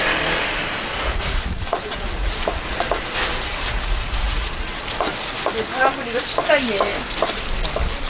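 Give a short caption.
A large kitchen knife chopping sundae (Korean blood sausage) and pork liver on a plastic cutting board: irregular sharp knocks of the blade striking the board, over a steady market din.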